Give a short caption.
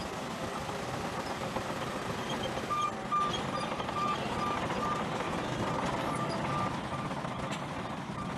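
Heavy diesel earthmoving machinery running steadily: a Shantui crawler bulldozer and a tipping dump truck.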